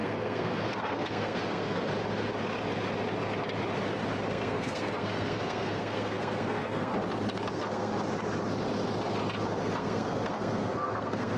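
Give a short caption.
Bandit Beast 2680T horizontal grinder running, its CAT C15 diesel engine and machinery making a loud, steady mechanical noise with a constant low hum underneath that does not change throughout.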